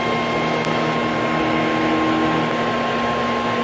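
Steady electrical hum with a thin high whine over a faint hiss. Two faint ticks, about a second in and near three seconds.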